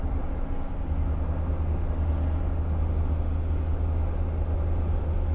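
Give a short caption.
Volvo FH12 480 truck's 12-litre straight-six diesel engine running steadily at cruise with a deep, even drone, heard from inside the cab along with tyre and road noise.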